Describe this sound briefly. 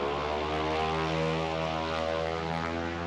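Float plane's propeller engine droning loudly as it flies past, a steady low drone whose pitch bends slightly as it goes by.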